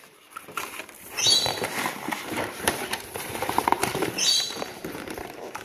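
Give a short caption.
A blade slicing and scraping through packing tape on a cardboard shipping case, in irregular strokes with short tearing rips.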